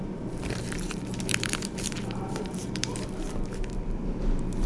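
Plastic piping bag crinkling and crackling as it is squeezed by hand to pipe doce de leite, in bursts of short crackles.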